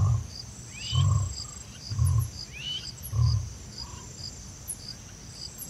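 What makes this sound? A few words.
big cat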